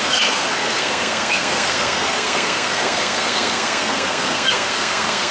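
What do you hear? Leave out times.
Steady rush of water flowing through a shallow, stony stream. Four short, high chirps sound above it at irregular intervals.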